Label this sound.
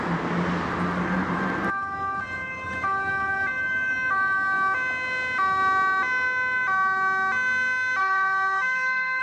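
police siren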